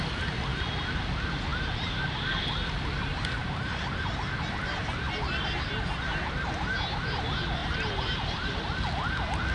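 An emergency-vehicle siren yelping, its pitch rising and falling about three times a second, over a steady low rumble.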